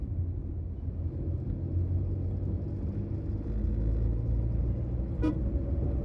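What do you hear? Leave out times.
Engine and road rumble of a car driving at steady speed, heard from inside the cabin.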